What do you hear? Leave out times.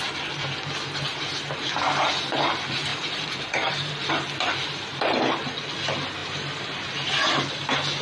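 A steel spoon stirring and scraping thick, simmering palkova (milk reduced with sugar and fried nuts) around a nonstick pan, in quick irregular strokes.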